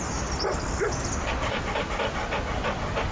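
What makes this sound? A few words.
dog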